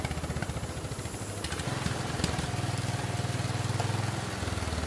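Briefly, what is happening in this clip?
A motor running steadily.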